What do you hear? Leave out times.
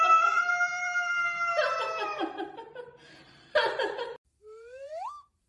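Domestic cat yowling at another cat in a standoff: two long, drawn-out yowls held at a steady pitch, with a short hiss-like burst between them. Rougher, noisier yowling follows.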